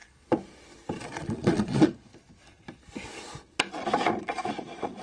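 Breyer plastic model horse and toy wooden stable being handled: irregular rubbing and scraping against the wood, with a couple of sharp knocks.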